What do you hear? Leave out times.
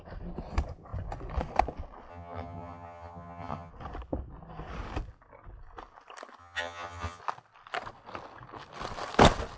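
A package being opened and handled by hand: irregular rustling, scraping and clicking of cardboard and packaging, with scattered knocks.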